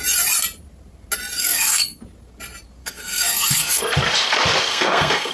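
Chef's knife being honed on a steel rod: three long scraping strokes of the blade along the steel, each under a second, with short pauses between.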